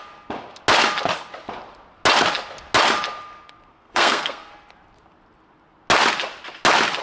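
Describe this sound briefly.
About seventeen 9mm pistol shots from a Glock 19 Gen 4 fitted with a Radian Ramjet + Afterburner compensator.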